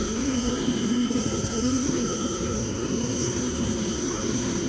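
Small remote-control toy helicopter hovering. Its electric motor and rotor whir steadily, a high whine over a lower hum, wavering slightly in pitch.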